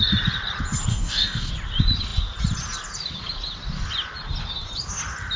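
Small birds chirping and twittering over gusty wind buffeting the microphone, which rumbles unevenly and is strongest in the first few seconds.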